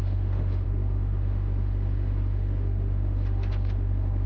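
Excavator engine running steadily at a constant speed, with a few light clicks about three and a half seconds in.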